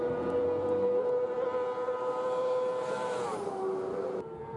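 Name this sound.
motorcycle engine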